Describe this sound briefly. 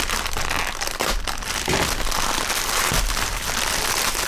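Plastic packaging (a courier mailer and bubble wrap) being torn and crumpled by hand: continuous crinkling and rustling with frequent sharp crackles and snaps.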